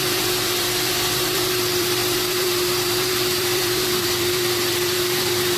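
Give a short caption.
Cuisinart BFP-703BC Smart Power Duet food processor running steadily at one unchanging pitch while shredding zucchini pushed down the feed tube: a constant motor hum over a hiss.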